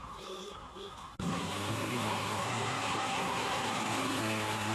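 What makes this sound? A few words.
truck engine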